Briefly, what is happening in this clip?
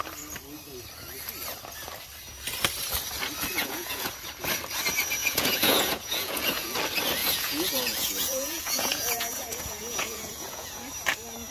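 Radio-controlled rock crawler's electric motor and gears whirring in spurts as it crawls over boulders.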